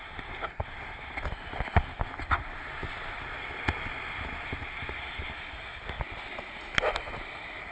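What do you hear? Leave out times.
Flat mop pad sliding over wooden floorboards, a steady scraping hiss, broken by scattered sharp knocks and clicks.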